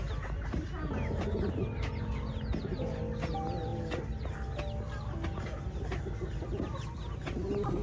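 Hens clucking, with dull knocks of a long wooden pestle pounding into a stone mortar, about one a second; the loudest knock comes near the end.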